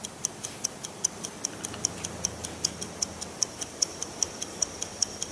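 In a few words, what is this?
watch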